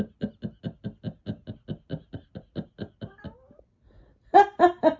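A person laughing: a long even run of "ha-ha" pulses, about five a second, that fades away over the first three seconds or so, then a short louder outburst near the end.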